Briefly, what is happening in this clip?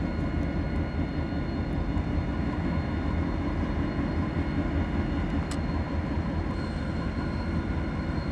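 Diesel-electric locomotives idling.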